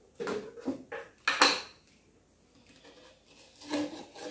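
A spoon and a plastic sugar jar being handled: a few short knocks and scrapes as sugar is scooped out, the sharpest about one and a half seconds in and a few more near the end.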